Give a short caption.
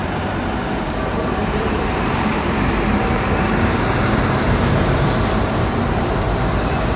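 City street traffic: cars and buses passing, a steady wash of engines and tyres on the road.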